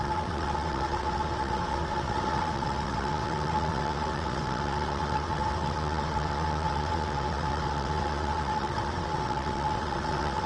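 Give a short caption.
Cessna 172's piston engine and propeller running steadily in cruise flight, heard inside the cockpit as an unbroken drone with a constant high tone over a low rumble.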